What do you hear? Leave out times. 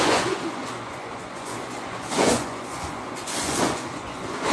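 A broom sweeping a floor.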